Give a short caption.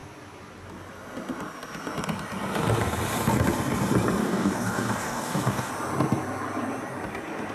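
Model railmotor (IDR Models Victorian Railways DERM) running laps on the track, its electric motor whirring and its wheels clicking on the rails.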